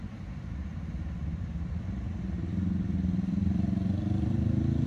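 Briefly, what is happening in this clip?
Road traffic: a steady low rumble of passing vehicles.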